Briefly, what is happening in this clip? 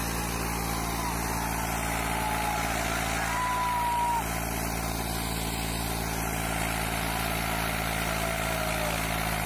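Eicher 485 tractor's three-cylinder diesel engine running at steady revs under heavy load, pulling against a crowd hauling back on a rope while its rear wheels dig into the soil.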